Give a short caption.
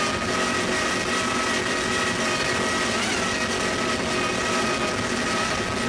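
Cigarette powerboat's engines running steadily at high speed, heard from on board over a constant rush of wind and spray.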